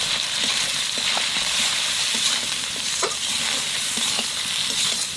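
Tomatoes, green chillies and spices sizzling in hot oil in an aluminium kadai as they are stirred with a metal spatula: a steady sizzle with a few sharp scrapes and clicks of the spatula against the pan. This is the stage where the spice mix is fried in the oil before the vegetables are added.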